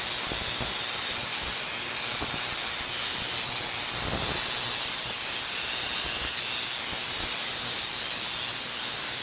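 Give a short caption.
Homemade AC spark-gap Tesla coil with water-bottle capacitors running.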